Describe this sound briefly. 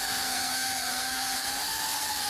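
FPV racing quadcopter's electric motors and propellers whining loudly.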